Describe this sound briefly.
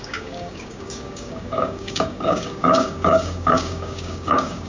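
Stone roller knocking and grinding against a flat stone grinding slab (shil-pata) as green chilies are crushed.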